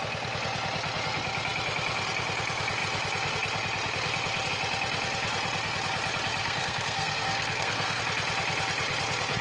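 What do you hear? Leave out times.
Two-wheel walk-behind power tiller's engine running steadily with a rapid, even firing beat.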